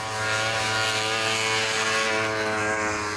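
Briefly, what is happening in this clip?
Vintage racing snowmobiles' two-stroke engines running at high revs as the sleds come closer.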